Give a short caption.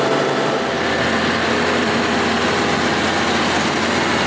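Crane truck's engine and hydraulics running steadily during a lift, a constant mechanical noise with a held whine.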